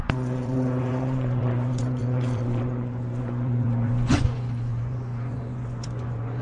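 A steady engine drone, a low hum with clear overtones, setting in abruptly about half a second in and holding an even pitch; a short knock of handling noise about halfway.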